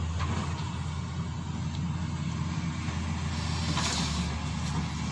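Caterpillar tracked excavator's diesel engine running steadily as it works and raises its arm, with a few light clanks and a brief hiss about three and a half seconds in.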